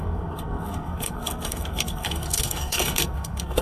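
Plastic sandwich packaging clicking and crackling as it is cut and pried open with a knife, over a low steady hum.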